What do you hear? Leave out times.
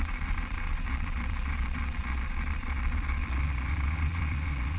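Off-road vehicle engine running under way.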